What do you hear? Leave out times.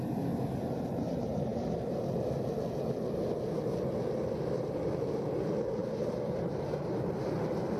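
Homemade propane-fired foundry furnace running, its gas burner making a loud steady rushing noise with slow shifts in tone while lead melts in the crucible.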